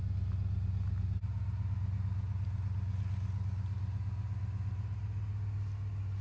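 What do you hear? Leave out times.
Ford F-250 Super Duty pickup's engine idling with a steady, deep rumble.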